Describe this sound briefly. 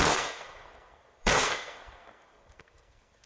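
Pistol shots from a CZ 75 SP-01 9 mm pistol during an IPSC course of fire: thirteen shots in an uneven string, some fired in quick pairs.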